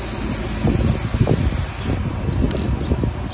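Aerosol spray paint can hissing in one steady spray for a little over two seconds, then stopping.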